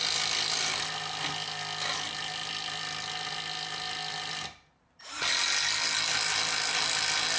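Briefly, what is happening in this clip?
Milwaukee M12 impact driver running steadily under load in wood, boring with a spade bit and driving a lag screw.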